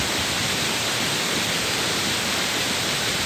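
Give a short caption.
Waterfall cascading down steep rock faces: a loud, steady rush of falling water that never lets up.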